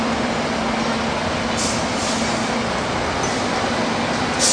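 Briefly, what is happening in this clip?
Steady road traffic and idling vehicle engines.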